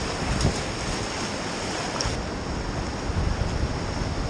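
Whitewater river rapid rushing and churning close around a kayak as it paddles through, a steady loud roar of water with wind buffeting the microphone.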